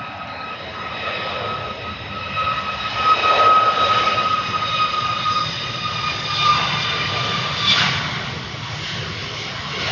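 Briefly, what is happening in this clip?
Boeing 737 MAX 8's CFM LEAP-1B jet engines running as the airliner rolls past on the runway. A steady fan whine with several higher tones sits over a rushing noise.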